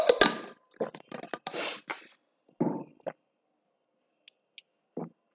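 A man drinking water from a bottle close to the microphone. A loud burst of sound starts it, followed by a run of mouth and swallowing sounds over the next two or three seconds, then a few faint clicks and one short sound near the end.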